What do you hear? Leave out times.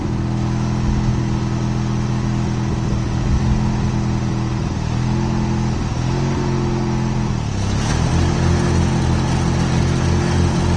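Ride-on lawn mower engine running steadily.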